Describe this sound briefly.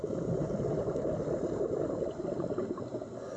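Scuba regulator exhaust.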